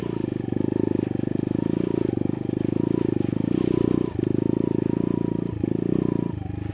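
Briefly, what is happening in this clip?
Sinnis Blade trail motorcycle's engine running as it is ridden along a rough dirt lane.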